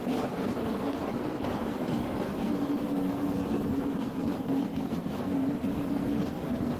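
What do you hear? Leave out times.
Heavy diesel truck engine running steadily under load, with wind and road noise through the open cab window.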